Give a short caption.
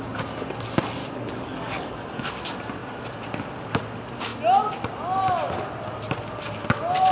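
Outdoor pickup basketball game: scattered sharp knocks of the ball and players' feet on the concrete court.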